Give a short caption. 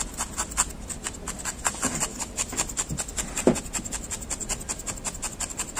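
Felting needle stabbing again and again into wool.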